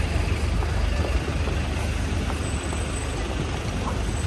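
Busy street traffic: a steady low rumble of buses and other vehicles in the road, with an even hiss from the wet road and the crowd on the pavement.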